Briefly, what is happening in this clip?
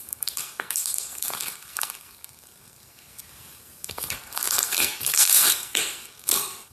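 Hands squeezing, stretching and kneading slime: sticky crackles, pops and crunches as the slime folds and tears, with foam beads in clear slime crunching under the fingers.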